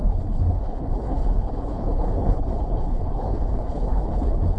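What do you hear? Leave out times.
Steady road and engine noise heard inside a van's cabin while cruising at highway speed: an even, deep rumble with no sudden sounds.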